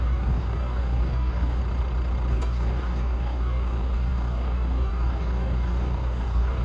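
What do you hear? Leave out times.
John Deere 315SJ backhoe loader's diesel engine running steadily while its hydraulics work the loader arm and stabilizer leg, with a faint high whine over the engine.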